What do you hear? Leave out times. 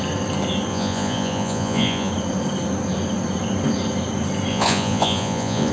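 Scissors snipping paper in short, scattered cuts.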